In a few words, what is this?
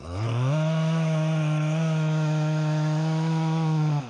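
chainsaw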